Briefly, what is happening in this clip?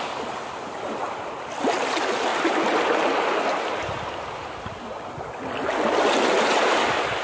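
Sea surf.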